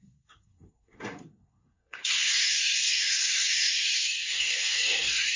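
Angle grinder with a thin cut-off disc cutting through a steel body panel. The harsh, loud cutting noise starts abruptly about two seconds in, runs for about three and a half seconds and stops suddenly. Before it come a few light knocks.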